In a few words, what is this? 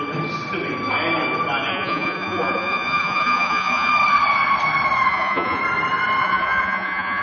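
siren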